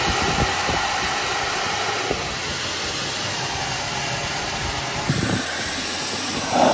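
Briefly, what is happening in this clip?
Water jet spraying hard onto a washing machine drum, a steady loud hiss, with a few scattered knocks.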